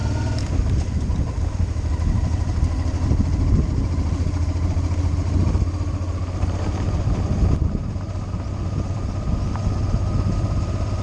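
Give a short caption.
Motorcycle engine running steadily while riding.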